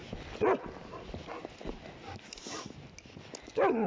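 Young German Shepherd giving one sharp yelp about half a second in, then a run of high squealing whines near the end. These are the little squeals of a dog surprised by a newly fitted prong collar tightening as she pulls.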